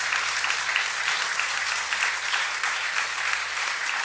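Congregation applauding steadily: dense clapping from a room full of people.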